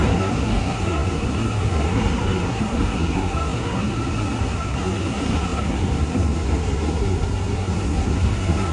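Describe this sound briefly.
Interior of an Istanbul M6 metro car under way in the tunnel: steady rumble of wheels on rail with a constant whine.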